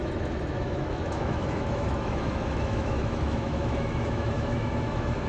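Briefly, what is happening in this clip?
Bristol VR double-decker bus under way, heard from the upper deck: its rear-mounted Leyland 501 six-cylinder diesel and drivetrain droning steadily.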